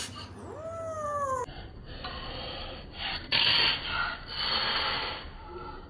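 Kitten meowing once, a short call that rises and falls in pitch, then hissing in breathy bursts, the loudest about three and a half seconds in.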